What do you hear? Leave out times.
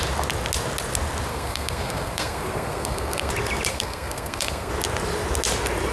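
Wood fire crackling in a fire pit, with frequent sharp, irregular pops. Faint animal calls come in now and then behind it.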